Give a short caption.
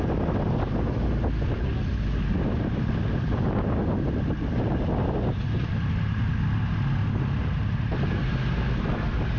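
Yamaha MT-10's crossplane inline-four engine running at low speed, with wind noise on the microphone.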